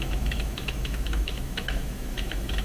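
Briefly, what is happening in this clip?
Computer keyboard being typed on.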